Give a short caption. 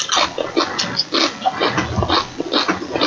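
Close-miked eating.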